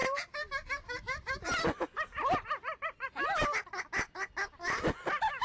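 Umbrella cockatoo chattering: a fast, unbroken run of warbling, squawky calls that bend up and down in pitch, opening with a rising call.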